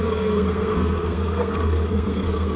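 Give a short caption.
Steady low rumble of tyre and wind noise from a bicycle on the move, with faint scattered ticks over it.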